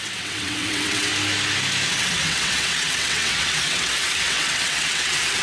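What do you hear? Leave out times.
N scale model Shinkansen trains running on Kato Unitrack viaduct track.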